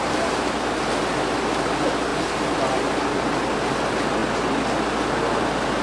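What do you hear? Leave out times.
Floodwater flowing through a flooded street: a steady, even rush of water.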